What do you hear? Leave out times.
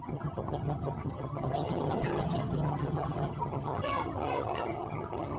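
A flock of chickens clucking and calling over one another.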